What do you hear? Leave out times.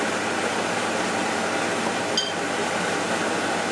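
Steady rushing noise of a running fan, even throughout.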